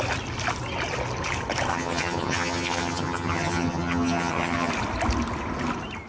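Double-bladed kayak paddle dipping and splashing in river water with each stroke, over a steady low rumble of outdoor noise; it fades out near the end.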